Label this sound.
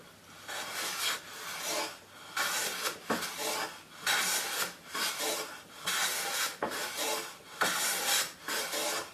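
hand plane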